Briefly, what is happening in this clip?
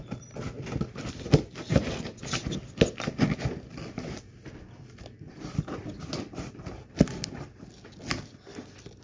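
A cardboard box being handled and opened by hand.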